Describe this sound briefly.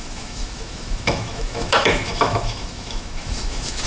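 Hand tools on a motorcycle's footpeg and brake pedal fittings: a spanner and screwdriver clicking and clinking on metal.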